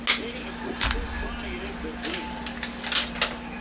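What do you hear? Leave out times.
Hands handling trading cards and their packaging on a table: scattered light clicks and rustles.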